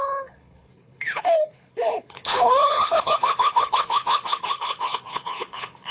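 High-pitched giggling laughter: a long run of quick giggles, about six a second, after a short high vocal sound at the start.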